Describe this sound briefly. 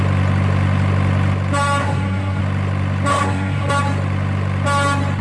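Truck engine running with a steady low drone, with short pitched horn toots in four bursts of several toots each spread through the stretch.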